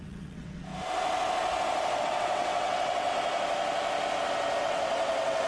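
1999 Ford Super Duty diesel pickup, 7.3-litre Power Stroke V8, running on a chassis dynamometer with its drive wheels spinning the rollers: a steady whine that starts about a second in and eases slightly lower in pitch.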